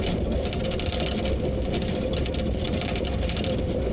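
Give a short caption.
Steam locomotive SZ 33 037, a 2-10-0, rolling slowly, heard from a camera mounted on its side: a loud, steady running noise with rattling, a steady hum and wind rumbling on the microphone.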